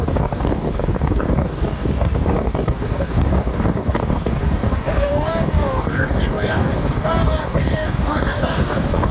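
Wind rushing over the microphone at a car's side window, with road rumble from the moving car. Indistinct voices in the car, clearest in the second half.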